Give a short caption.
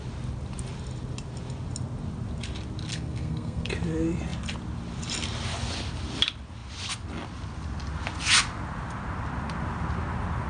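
Grease gun being worked: scattered sharp clicks from its mechanism.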